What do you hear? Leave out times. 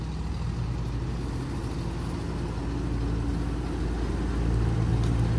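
Diesel engines of a farm tractor and a combine harvester running under load as the tractor tows the combine, stuck in mud, out onto the road on a chain.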